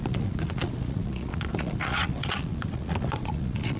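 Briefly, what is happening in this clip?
Handling noise from a phone camera being picked up and adjusted: irregular light clicks and scrapes of fingers and fabric against the phone.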